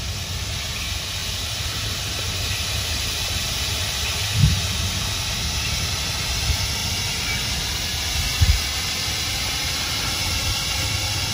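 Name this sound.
smoke firework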